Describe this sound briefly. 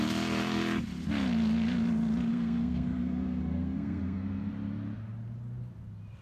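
Off-road comp safari 4x4 engines revving hard as they drive across a muddy field, heard as a run of cars one after another.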